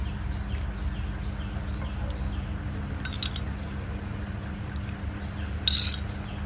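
Metal spoon clinking against a ceramic bowl twice while scooping yogurt, the second clink louder, over a steady low hum.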